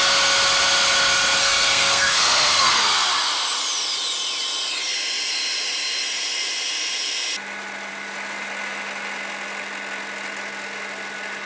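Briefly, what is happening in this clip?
Evolution mitre saw running as it cuts a wood-and-resin offcut.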